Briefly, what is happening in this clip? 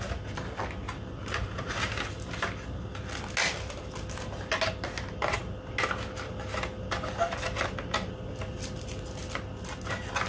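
Hands handling packaging and small plastic items: irregular light clicks, taps and rustles.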